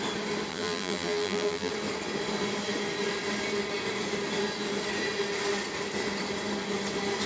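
Covered grain hopper cars of a freight train rolling past close by: a steady noise of steel wheels on rail with a constant low hum.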